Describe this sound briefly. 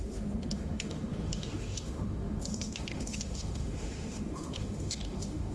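Wet squishing and small clicks as lickable Churu cat-treat paste is squeezed from its stick pack and stirred in a ceramic cat bowl, with one sharper knock late on.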